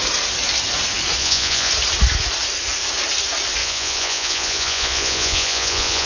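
Steady rain falling, pattering on a wet concrete patio, with a brief low thump about two seconds in.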